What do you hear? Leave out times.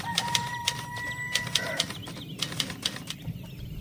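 Frozen packages being shifted and handled while a chicken is taken out of a freezer: a run of light clicks, knocks and rustles.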